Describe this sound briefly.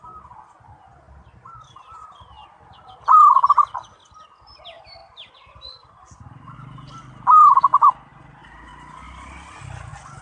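Zebra dove (perkutut) singing.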